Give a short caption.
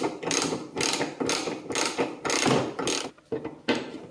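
Car bumper parts being handled with scattered soft knocks and rubbing.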